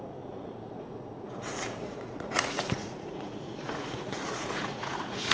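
Paper pages of a picture book being flipped by hand: soft rustling that starts about one and a half seconds in, with a few sharp paper snaps.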